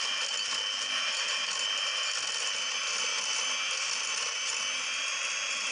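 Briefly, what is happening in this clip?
Electric hand mixer running unloaded, a steady motor whine over a rapid rattling of clicks as its two beaters knock against each other. This clashing is the sign of worn drive gears inside.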